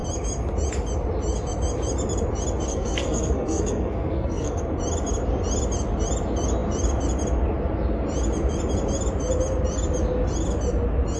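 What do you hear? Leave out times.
A dense, high-pitched chorus of rapid chirping phrases that repeat with short gaps, over a steady low rumble.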